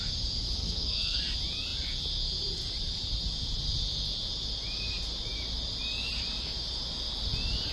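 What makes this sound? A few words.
insects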